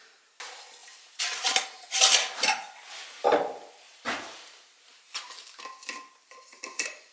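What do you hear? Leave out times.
Metal clinks and clatter of a metal thermos and cup being handled.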